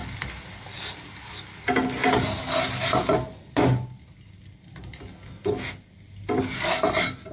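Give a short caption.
Naan frying in oil in a non-stick frying pan: sizzling, with a wooden spatula scraping and pressing the bread.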